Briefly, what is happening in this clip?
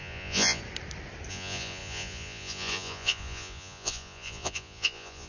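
Open wood fire crackling with scattered sharp pops and clicks.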